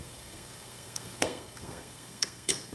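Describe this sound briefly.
Casino chips clicking together as they are picked up and stacked by hand from the craps layout.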